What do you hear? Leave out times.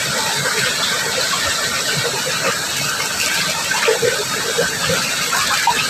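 Steady flowing water of a small ditch rippling past.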